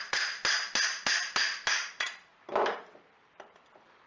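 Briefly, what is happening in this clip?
Brass hammer tapping on a nut threaded onto the crankshaft end of a Stihl BR420 blower, driving the crankshaft out of its crankcase half.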